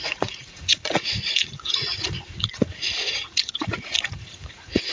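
Footsteps crunching and scuffing over stony, grassy ground at an uneven walking pace, with sharp clicks of stones underfoot.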